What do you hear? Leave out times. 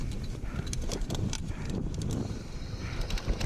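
Mountain bike descending a dirt downhill trail at speed: tyres rumbling over the dry, rutted dirt while the bike rattles and clatters with constant small knocks.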